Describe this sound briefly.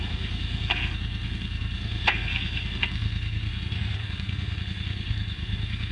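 Quad bike (ATV) engine idling steadily.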